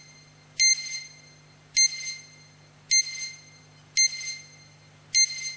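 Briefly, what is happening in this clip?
Hospital patient monitor beeping with each heartbeat.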